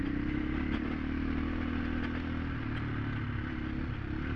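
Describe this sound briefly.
Enduro dirt bike engine running steadily while riding a dirt track, heard up close from the bike itself.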